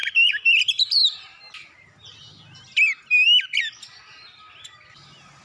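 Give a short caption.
Male oriental magpie-robin singing.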